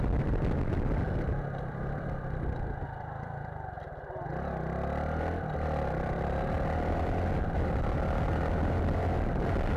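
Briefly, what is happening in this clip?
Sym Wolf 150's single-cylinder engine running under way, with heavy wind rush on the microphone.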